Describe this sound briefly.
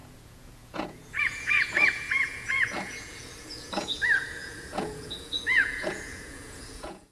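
Bird calling in woodland.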